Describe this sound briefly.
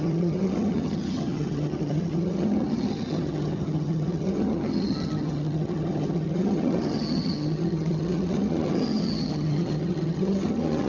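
Porsche 935/78 'Moby Dick' race car's twin-turbocharged flat-six being blipped over and over.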